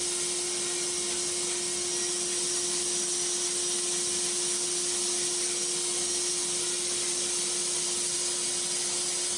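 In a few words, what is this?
shop vacuum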